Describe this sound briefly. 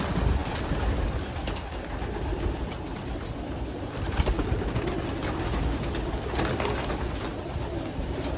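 A loft full of racing pigeons cooing together in a continuous murmur, with short wing flaps and clatter now and then as birds take off and land.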